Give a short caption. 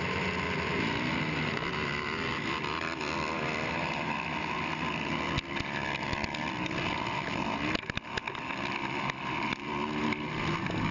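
Kawasaki KFX450R racing quad's single-cylinder four-stroke engine under hard throttle, its pitch repeatedly climbing and dropping back through the gears, heard from on board the machine, with other racing ATV engines in the mix.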